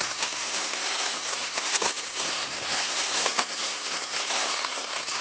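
Clear plastic packaging crinkling as it is handled and pulled open, a steady run of small irregular crackles.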